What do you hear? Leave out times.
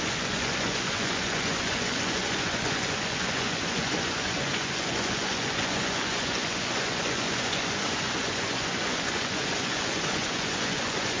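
Rain falling steadily, an even hiss with no breaks or thunderclaps.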